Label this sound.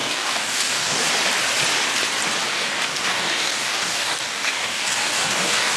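ocean waves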